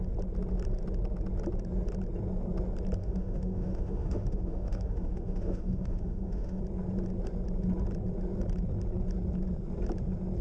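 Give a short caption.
Loud steady rumble of wind and rolling tyres from a camera riding on a cyclocross bike over rough ground, with frequent rattling clicks from the bike. One sharper knock comes late on, after which the rumble briefly drops.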